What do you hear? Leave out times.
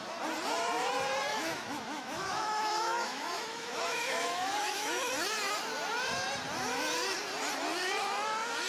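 Several 1:8 scale nitro RC off-road buggies racing together, their small two-stroke glow engines whining and revving up and down in many overlapping, rising and falling pitches.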